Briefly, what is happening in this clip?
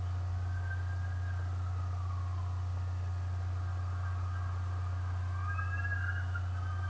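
A steady low hum.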